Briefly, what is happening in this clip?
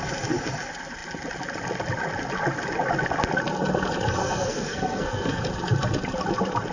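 Underwater ambience: a muffled, fluctuating low rush of water against the camera, with a few sharp clicks scattered through it.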